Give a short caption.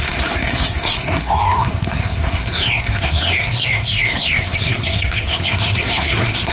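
Backyard chickens clucking faintly, and a songbird singing a few descending whistled notes that run into a fast trill.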